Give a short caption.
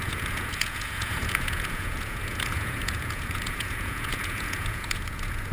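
Skis sliding and scraping over packed snow on a downhill run: a steady hiss with many small ticks, over a low rumble.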